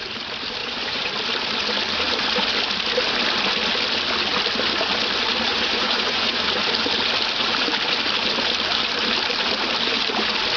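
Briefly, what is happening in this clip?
Creek water trickling over a rocky bed.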